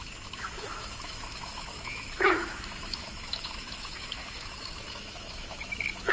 三角崙, 魚池鄉五城村, Nantou County - Frogs chirping
Frogs chirping, Sound of water